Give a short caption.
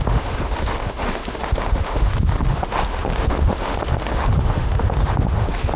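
A horse's hooves clip-clopping along a dirt trail in an uneven run of steps, over a low rumble of wind on the microphone.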